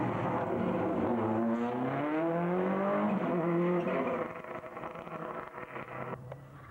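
Subaru Impreza WRC rally car's turbocharged flat-four engine revving hard as the car accelerates out of a bend, pitch climbing through a gear change, then fading as it drives away about four and a half seconds in.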